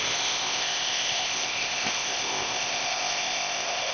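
Electric shrink-wrap heat gun running steadily, its fan giving an even whirr with a constant hum, as it heats the plastic-and-foil capsules to shrink them over the corked wine bottles.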